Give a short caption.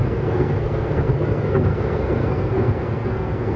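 Motor scooter engine running steadily while riding in slow traffic, mixed with road and surrounding traffic noise.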